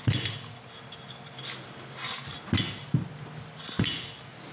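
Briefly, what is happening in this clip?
Throttle-by-wire wiring harness being pulled out through a motorcycle handlebar: wires and plug terminals rattling and clinking against the metal bar.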